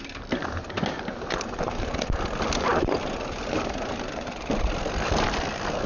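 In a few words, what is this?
mountain bike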